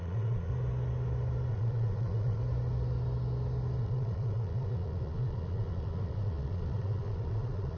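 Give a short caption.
CAT 938G wheel loader's diesel engine running steadily under load as its front-mounted two-stage snowblower cuts into a deep snowbank, a constant low drone with a steady high hiss over it.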